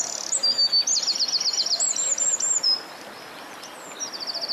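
A songbird singing high, rapid trills and whistled notes. It stops for about a second and starts again near the end, over a faint steady hiss of forest ambience.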